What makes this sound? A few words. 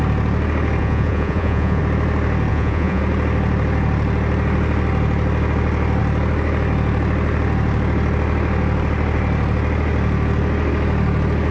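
tractor engine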